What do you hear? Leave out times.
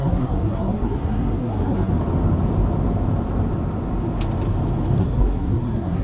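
Car driving on a narrow, rough country road, heard inside the cabin: a steady engine and tyre rumble.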